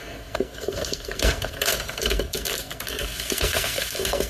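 Plastic clicks and knocks of a NutriBullet blender cup being pushed down and twisted on its motor base, in irregular taps with one louder knock about one and a half seconds in; the motor does not start.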